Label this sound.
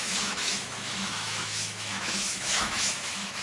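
chalkboard eraser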